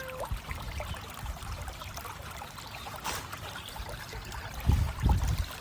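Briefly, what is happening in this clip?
Shallow creek trickling over stones.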